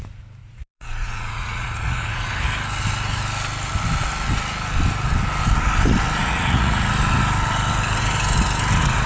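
Footsteps on the track, then after an abrupt cut a small engine running steadily with a constant hiss, from machinery at a track worksite.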